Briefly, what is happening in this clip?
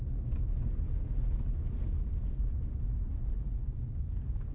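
Car driving slowly.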